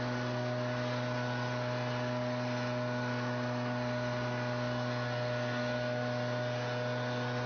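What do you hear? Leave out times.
Echo two-stroke leaf blower running steadily at full throttle, blowing grass clippings off concrete, with an even engine drone and the hiss of rushing air that does not change pitch.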